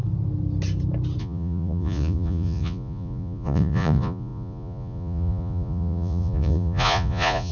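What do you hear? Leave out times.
Hard plastic Mr. Potato Head toy parts clicking and tapping as they are handled and pushed into the hollow plastic potato body.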